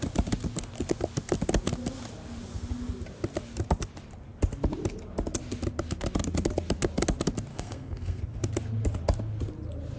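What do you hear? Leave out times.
Computer keyboard being typed on in quick, irregular runs of keystrokes, faint.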